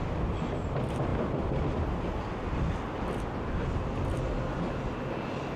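Steam locomotive TKVJ nr 12 working under load at a distance, a steady rumbling rail noise with a cluster of short sharp knocks about a second in.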